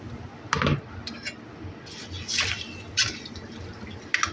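Water splashing and dripping into an aluminium cooking pot of chicken and whole spices, with a dull knock about a second in and a few sharp clinks after it.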